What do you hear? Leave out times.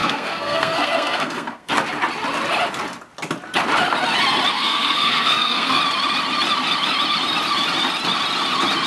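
Battery-powered ride-on toy Hummer's electric motor and gearbox whining as it drives, with its plastic wheels rolling over gravel.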